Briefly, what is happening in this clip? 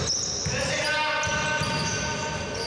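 Basketball being dribbled on a wooden gym floor, its repeated bounces echoing in a large hall, mixed with players' and bench voices.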